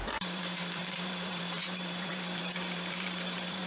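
A handheld gasket scraper scratching briefly at the aluminium cylinder head's intake mating surface, a few short scrapes about a second apart, over a steady low hum.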